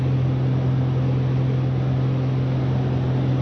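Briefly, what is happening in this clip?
Extra 330LX aerobatic plane's six-cylinder Lycoming engine and propeller running at steady power in flight, heard from inside the cockpit: a loud, even drone with a strong low hum.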